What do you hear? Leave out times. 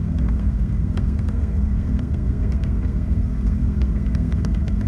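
Airbus A380-800 cabin noise: a steady, loud low rumble of engines and airflow heard from inside the passenger cabin.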